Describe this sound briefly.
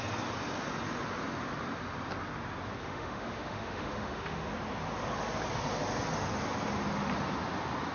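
Road traffic on a city street: vehicles passing one after another, the noise swelling and fading several times.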